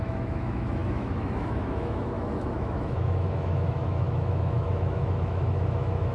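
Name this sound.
ship engine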